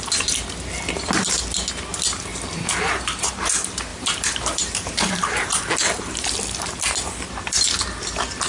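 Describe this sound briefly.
Close-up eating by hand: chewing, lip smacking, and fingers mixing rice and curry on plates, heard as frequent short wet clicks and smacks at irregular intervals.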